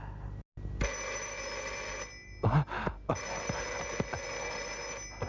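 Desk telephone ringing twice, each ring a steady, high electric tone lasting one to two seconds, with a short pause between.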